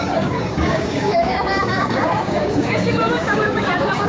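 Chatter of several people's voices, children's among them, none of it clear words.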